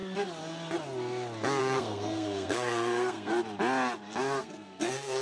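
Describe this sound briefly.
Rally car engine held at steady high revs.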